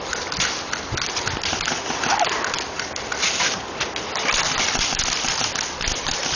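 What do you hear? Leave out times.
Airsoft guns firing single shots.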